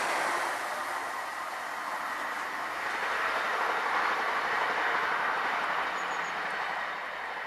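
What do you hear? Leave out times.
Great Western Railway High Speed Train with Class 43 diesel power cars passing at speed without stopping: a loud rush of engine and wheel noise that rises as it approaches.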